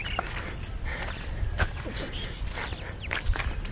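An insect chirping: a short, high-pitched note repeated evenly about twice a second, over a low rumbling background.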